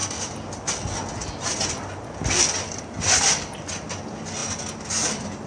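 Someone jumping on a garden trampoline: the mat and springs sound with each bounce, a short, sharp sound about once a second. The loudest two come about two and a half and three and a half seconds in.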